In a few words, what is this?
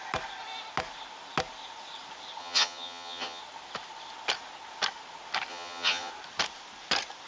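hoe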